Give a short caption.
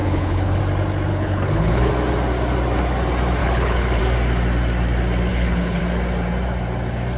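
Bobcat T300 compact track loader's 81 hp Kubota diesel engine idling steadily.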